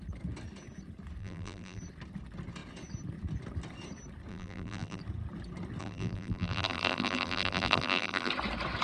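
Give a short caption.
Rusty iron hand pump being worked, its piston rod clanking in rhythmic strokes.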